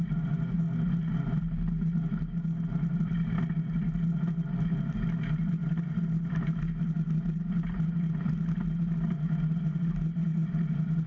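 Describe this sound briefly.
Steel runners of a Super DN iceboat skating fast over hard lake ice: a loud, steady rumbling drone with a constant low hum, carried through the hull to the deck-mounted camera.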